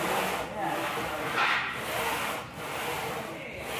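Hard, noisy breathing of a lifter straining through leg press reps: a few long breaths in a row that swell and fade about once a second.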